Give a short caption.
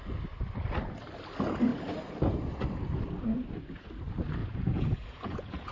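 Gusty wind buffeting the microphone aboard a small fishing boat on open water, with the sea moving around the hull.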